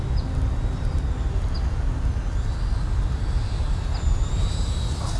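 Wind rumbling on the camera microphone outdoors, a steady low buffeting. A few faint, short high chirps are heard about every second and a half.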